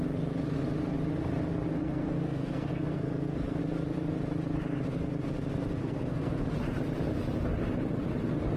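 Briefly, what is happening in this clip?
Suzuki Burgman Street 125 EX scooter's single-cylinder engine running steadily while cruising at about 25 km/h, over road and wind noise.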